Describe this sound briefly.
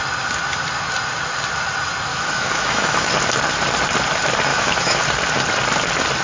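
Liquid poured in a steady thin stream into a pot of raw vegetables and bulgogi beef.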